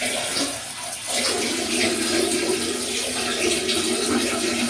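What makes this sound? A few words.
water tap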